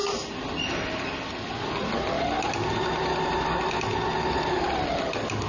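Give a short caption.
Richpeace CNC tufting and bartacking machine running a stitch cycle on a thick cushion: its motor whine rises in pitch, holds.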